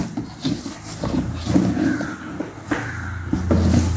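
Light handling sounds as plastic dolls are moved about on the floor beside cardboard boxes: scattered soft knocks and rustles, with a low hum growing near the end.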